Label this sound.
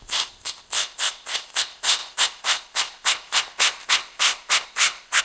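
cylinder hone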